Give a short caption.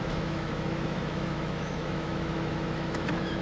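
Car engine running at low speed as the car rolls slowly over a dirt yard, heard from inside the cabin: a steady low hum.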